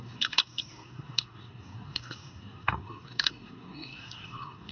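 Macaque cracking peanut shells with its teeth and chewing, a series of sharp, irregular crunches over a low steady background.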